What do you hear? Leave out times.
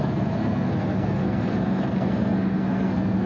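Ikarus articulated bus's diesel engine running steadily under way, heard from inside the passenger cabin, over road and body noise.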